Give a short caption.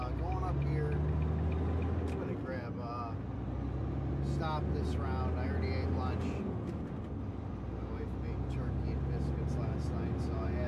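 Truck's diesel engine running under way, heard from inside the cab, its note stepping in pitch a few times. A voice is heard at times over it.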